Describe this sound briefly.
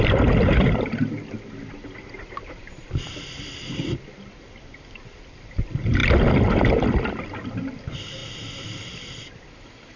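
Scuba diver breathing through a regulator underwater: a short hiss on each inhale and a rush of exhaled bubbles on each exhale.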